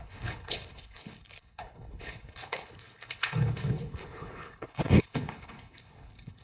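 Two small dogs scrambling and jumping up at a seated person's lap, their claws clicking and scratching on a hard floor and on her legs in many short, quick sounds.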